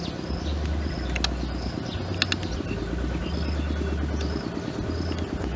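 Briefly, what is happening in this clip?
Rural outdoor ambience.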